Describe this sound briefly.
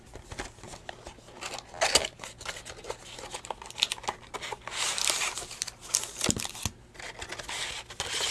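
Plastic wrapping and foil being torn open and crinkled on a sealed box of Panini Preferred trading cards, with cardboard and cards rustling and tapping as they are handled.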